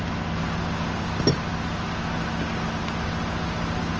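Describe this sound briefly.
A steady engine drone with a low, even hum.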